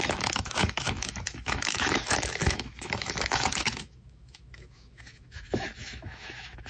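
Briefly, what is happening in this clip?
Foil wrapper of a Magic: The Gathering collector booster pack being torn open and crinkled by hand.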